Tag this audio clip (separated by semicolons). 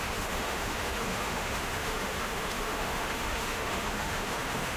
brook; creek; flowing; river; small; stream; water